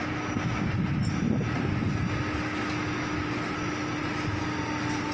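Heavy construction machinery running: the diesel engines of an excavator and a crawler-crane piling rig make a steady drone with a constant hum.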